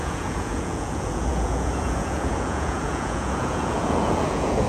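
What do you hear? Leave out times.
Jet airliner departing at takeoff power, a broad steady engine rumble as it climbs away, with wind on the microphone.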